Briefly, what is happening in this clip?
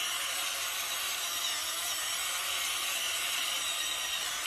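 WPL B16 six-wheel-drive RC truck's small electric motor and gearbox whining steadily as it drives through mud and water.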